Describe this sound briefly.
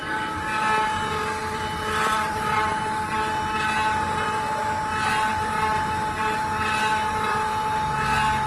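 Eight-spindle CNC wood router with a rotary axis carving wooden columns: the spindles whine at a steady pitch.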